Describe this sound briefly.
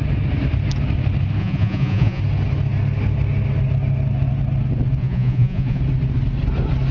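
Classic cars and police motorcycles driving past slowly one after another in a cruise procession, their engines running with a loud, steady low rumble.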